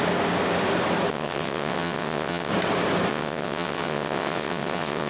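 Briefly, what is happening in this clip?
A steady mechanical hum with a constant low tone and an even hiss, under a few faint, scattered light ticks as a small paintbrush dabs gun bluing onto the steel pliers.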